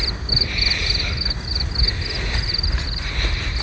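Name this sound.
cricket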